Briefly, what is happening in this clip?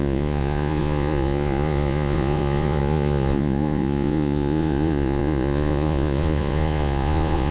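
Jeep Grand Cherokee Trackhawk's supercharged 6.2-litre Hemi V8 accelerating hard, heard inside the cabin.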